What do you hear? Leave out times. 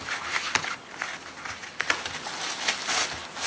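Hands handling a pair of knit sneakers: irregular rustling and soft taps, with tissue paper stuffing being pulled out of a shoe.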